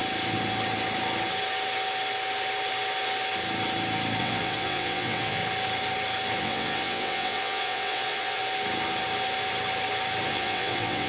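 Harbor Freight mini mill's spindle running with a steady whine while its end mill cuts a radius in a metal link that is swung by hand on a rotary table. A deeper cutting sound swells and fades several times as the work is fed against the cutter.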